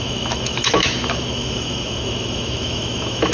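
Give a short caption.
Scattered sharp metallic clicks, in small clusters of two to four, from a socket wrench working on the brake housing cap screws as they are tightened.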